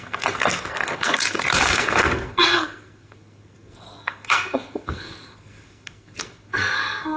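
Stiff plastic blister packaging crackling and crinkling as it is pried apart, dense for about two and a half seconds, then a few single clicks. Near the end comes a short pained vocal sound from a finger hurt on the packaging.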